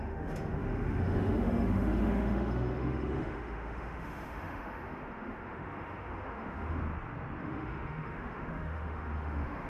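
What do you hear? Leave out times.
City street ambience.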